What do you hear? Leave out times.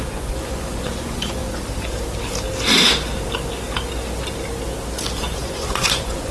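Close-up eating sounds: chewing lobster meat and fingers picking apart a lobster tail shell, with faint crackles and a few sharp cracks.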